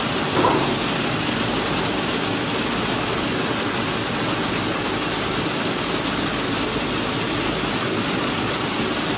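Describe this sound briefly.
Plasser & Theurer PM 1000 URM track renewal machine running steadily.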